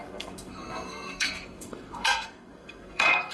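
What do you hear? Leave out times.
Scrambled eggs and ground beef frying in beef tallow in a skillet.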